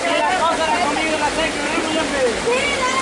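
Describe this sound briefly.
Indistinct overlapping chatter from a group of people, over the steady rush of a shallow river flowing around them.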